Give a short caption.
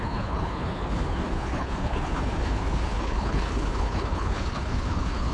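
City street ambience dominated by steady road traffic, with motor vehicles running past.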